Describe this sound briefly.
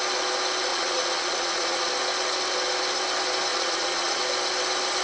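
Manual lathe parting off a 50 mm hollow steel bar (Ovako 280) under flood coolant. The spindle turns and the parting blade cuts steadily, with a constant whine of several steady tones.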